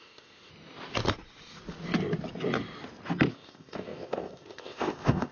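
Handling noise aboard a plastic fishing kayak while a freshly caught bass is laid on a measuring board: irregular sharp knocks and thumps with rustling in between.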